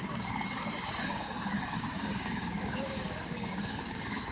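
Eurocopter EC130 air-ambulance helicopter running on the ground with its main rotor turning: a steady, rapid rotor chop under a steady high turbine whine.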